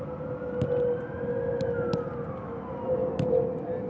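A siren wailing, its pitch rising slowly and falling back over a steady lower tone, with several sharp thuds of a soccer ball being struck.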